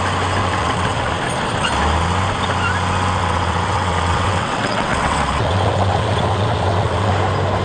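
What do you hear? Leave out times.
Komatsu D65P crawler bulldozer's diesel engine running steadily under load as it pushes soil, a loud low drone whose note drops briefly a few times.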